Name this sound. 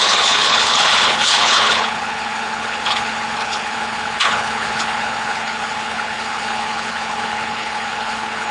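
chains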